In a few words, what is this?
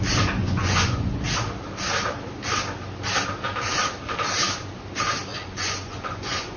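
hand tool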